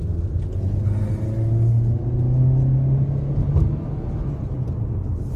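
2018 Honda Civic's engine and road noise heard inside the cabin while driving. The engine hum rises in pitch as the car accelerates, then eases off after a click about four seconds in.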